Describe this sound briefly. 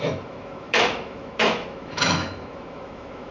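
Sharp knocks and clanks of hand tools or parts being set down and handled on a workshop worktable, about eight at irregular intervals, over a steady machine hum.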